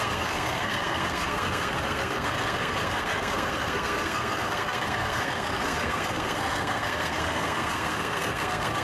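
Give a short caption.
Motorboat engine running steadily at idle.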